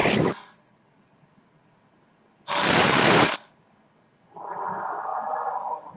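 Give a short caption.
SideWinder CNC backnife lathe shearing wood from a spinning spindle blank in separate passes.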